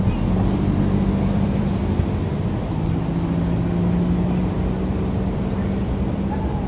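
Steady drone of motor engines, a low hum holding one pitch, joined about halfway through by a second, slightly lower one. A faint short bird chirp comes near the end.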